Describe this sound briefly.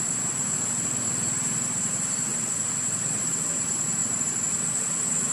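Steady, high-pitched insect drone with a low background rumble.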